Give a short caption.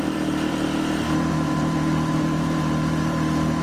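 Small boat's outboard motor running steadily.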